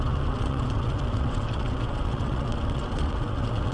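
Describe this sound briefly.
Steady drone of a car driving on a wet highway, heard from inside the cabin: a low engine hum over the hiss of tyres on the wet road and rain.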